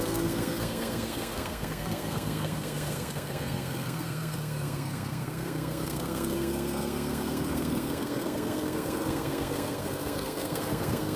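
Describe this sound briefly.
Honda Dream 100's small single-cylinder four-stroke engine running under way as the bike is ridden, its pitch rising and dropping back several times as the rider speeds up and eases off.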